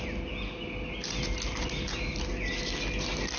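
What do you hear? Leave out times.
Sheet of sandwich wrapping paper rustling and crinkling as it is folded, creased and opened out by hand.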